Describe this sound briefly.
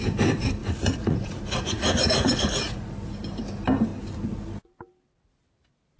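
Large knife cutting on a wooden cutting board: a quick, irregular run of knocks and scrapes as the blade slices through small pieces of food and hits the board.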